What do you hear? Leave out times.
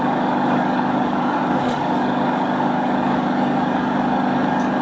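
Large circular trimming saw rig running steadily while trimming an oversized log, a loud, even machine noise with a constant low hum.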